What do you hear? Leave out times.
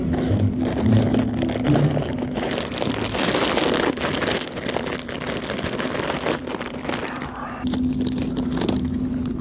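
Loud, open-mouthed crunching and chewing of potato chips: a rapid, irregular run of crisp crunches, over a steady low hum in parts.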